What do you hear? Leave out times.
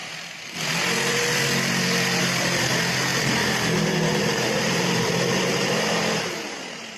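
Electric jigsaw cutting through an MDF sheet in four spells, its motor winding down briefly between them.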